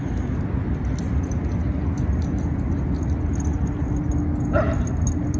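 Dogs at play, with a short rising dog whine about four and a half seconds in, over faint jingling and a steady low rumble.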